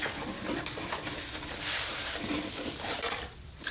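Bubble wrap crinkling and rustling as a bubble-wrapped glass bottle is pulled out of a cardboard box, dying away shortly before the end.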